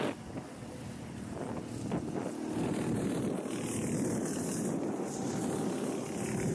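Rental go-kart engines running as karts drive around the circuit: a steady engine drone that grows louder about two to three seconds in as karts come nearer.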